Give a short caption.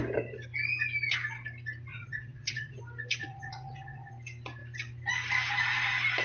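A man eating.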